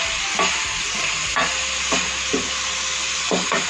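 Wooden spoon stirring a thick curry masala in an aluminium pot, knocking and scraping against the pot about six times, over a steady sizzle. This is the final bhuna stage, with the ghee separated from the masala.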